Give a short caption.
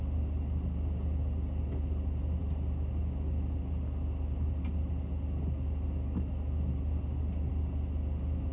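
Nissan Diesel PKG-RA274KAN city bus's diesel engine running steadily, heard from inside the cabin as a constant low drone. A few short high chirps are heard.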